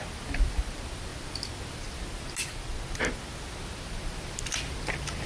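A few sharp metallic clicks from a firearm's action being worked, the sharpest about two and a half seconds in, with the gun jammed on its first shell.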